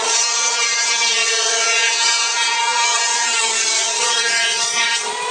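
Small handheld electric power tool, guided along the edge of a plywood sheet, running with a steady high-pitched motor whine. Its pitch sags slightly now and then as it bears into the wood, and it stops abruptly at the end.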